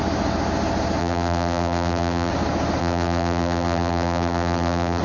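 NER Y7 0-4-0 tank steam locomotive standing with steam hissing from around its wheels, over a steady low rumble. The higher hiss drops off about five seconds in.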